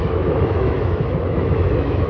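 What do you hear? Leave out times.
An electric-hauled Indian passenger express passing at speed.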